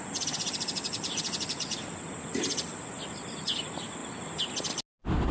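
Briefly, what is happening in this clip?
Birds and insects calling by a creek.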